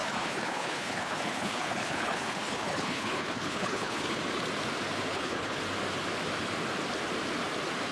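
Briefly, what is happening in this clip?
Rushing water of a swollen stream, running steadily: the creek is carrying much more water than usual.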